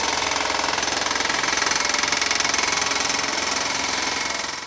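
Jackhammer chipping concrete off a bridge structure, hammering rapidly and steadily, then cutting off suddenly near the end.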